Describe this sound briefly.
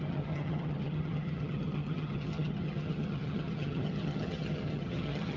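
Diesel locomotive engine running with a steady low hum while the train moves, heard from aboard.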